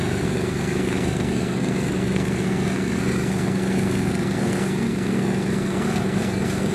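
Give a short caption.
An engine running steadily at a constant speed.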